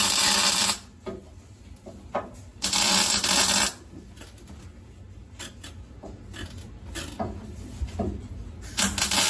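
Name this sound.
welder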